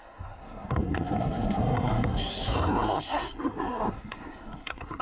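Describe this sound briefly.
Scuba diver breathing through a regulator underwater.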